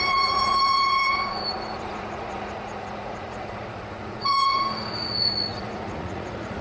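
Horn of an approaching LDE 060-DA diesel-electric locomotive: one long blast lasting about a second and a half, then a short blast about four and a half seconds in. The locomotive's diesel engine hums steadily underneath.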